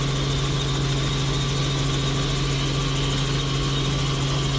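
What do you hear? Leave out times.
Helicopter in flight: a loud, steady drone of engine and rotors with a strong low hum that does not change.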